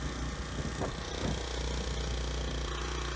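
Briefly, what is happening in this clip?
Briggs & Stratton G1000M portable generator's Vanguard engine running at a steady governed speed: an even, constant hum.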